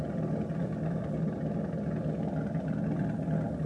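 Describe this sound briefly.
2013 Ford Mustang's V6 running through an X-pipe and Roush exhaust, heard from outside the car while driving slowly.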